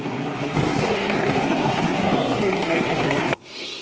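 Cuisinart food processor running, its shredding disc grating a block of cheese pushed down the feed tube. The sound is steady and cuts off about three and a half seconds in.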